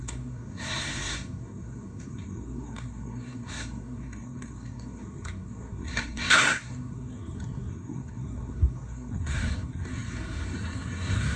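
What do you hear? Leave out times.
Power drill running while it bores a hole through the bottom of a thin clear plastic cup.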